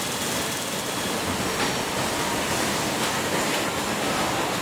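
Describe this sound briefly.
Steady noise of a motor stator assembly line running, with a few faint clicks from the machines.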